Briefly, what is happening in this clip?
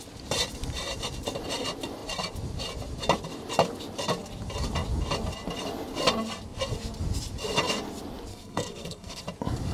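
Metal clinks, scrapes and knocks of filter housing parts being handled and fitted by hand as a new filter element is lined up and worked into place.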